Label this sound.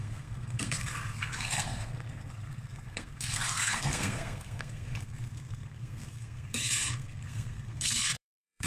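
spoon stirring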